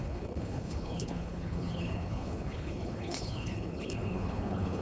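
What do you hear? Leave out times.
Small birds chirping and trilling in woodland, with scattered light clicks and rustles of camping gear being handled.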